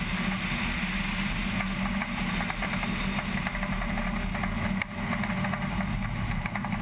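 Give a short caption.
DHC-2 Beaver floatplane's radial engine and propeller running steadily in flight, mixed with heavy wind rush over the wing-mounted camera.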